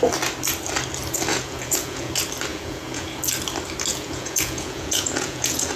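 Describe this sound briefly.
Close-miked eating of chicken in thick gravy with the hands: chewing, lip smacks and sucking gravy off the fingers, with many short wet clicks. A steady low hum runs underneath.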